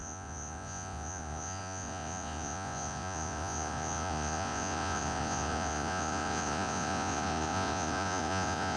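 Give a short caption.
Freight train rolling past and slowly fading away.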